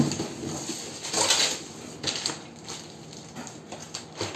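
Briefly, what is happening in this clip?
Cardboard box and plastic wrapping being handled while a vacuum pump is unpacked: rustling and crinkling.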